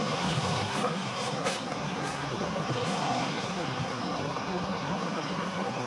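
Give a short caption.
Pot of fusilli at a rolling boil on a gas burner: a steady rushing noise.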